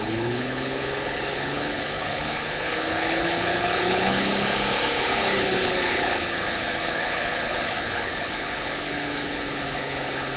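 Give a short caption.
2010 Cadillac CTS Wagon's 3.6 L DOHC V6 free-revving through its exhaust, heard at tailpipe level.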